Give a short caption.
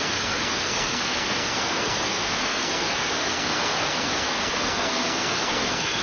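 Heavy rain falling in a loud, steady hiss.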